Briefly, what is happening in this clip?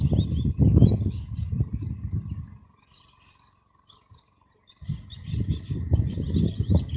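Small birds chirping and calling in the background.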